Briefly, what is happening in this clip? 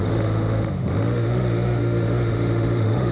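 Lifan single-cylinder four-stroke kart engine running hard under the driver, heard onboard.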